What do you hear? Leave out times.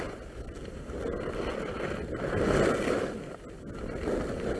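Skis carving down packed snow.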